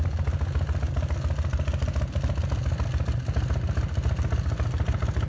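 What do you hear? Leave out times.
Custom chopper's air-cooled V-twin engine idling steadily, a deep, even rumble with no revving.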